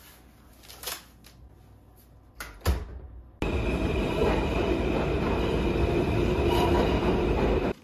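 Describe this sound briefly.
New York City subway train moving along the platform.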